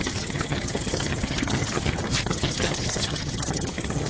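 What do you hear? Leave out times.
Close-miked eating of saucy instant noodles: continuous wet chewing and slurping with many small sticky mouth clicks.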